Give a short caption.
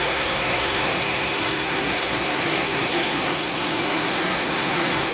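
Porsche 944 Spec race car's four-cylinder engine, heard from inside the cockpit, running hard at high revs under racing load.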